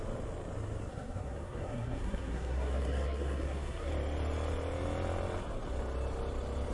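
Hero Xpulse 200 4V's single-cylinder four-stroke engine running under way, with low wind rumble on the microphone. The engine pitch climbs gently between about two and a half and five and a half seconds in as the bike speeds up.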